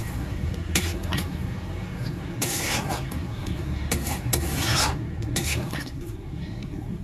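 Metal spatula stirring a thick vegetable curry in a metal kadai, scraping against the pan's bottom and sides in several short, irregular strokes.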